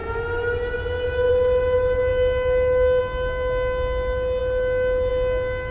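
Outdoor civil defense warning siren that has just wound up in pitch and now holds one steady tone.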